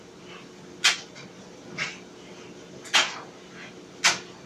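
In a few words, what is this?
clothes dryer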